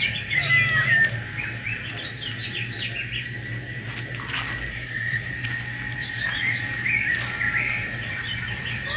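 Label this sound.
bird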